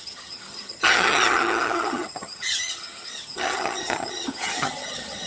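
Boa constrictor hissing in defence: one long, loud exhaled hiss about half a second in, then a shorter, quieter hiss about two seconds later.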